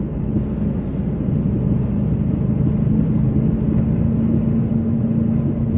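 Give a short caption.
Engine and road noise heard from inside a moving car's cabin.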